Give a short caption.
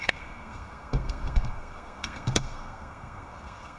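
Light clicks and taps of small metal engine parts being handled, with a few dull knocks.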